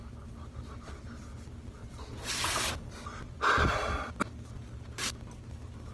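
A man breathing out sharply through his nose a couple of times, about two and a half and three and a half seconds in, over a low steady room hum, with a brief click a little later.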